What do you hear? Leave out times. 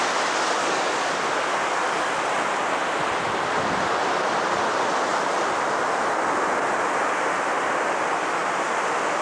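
Small ocean waves breaking and washing up the sand at the shoreline.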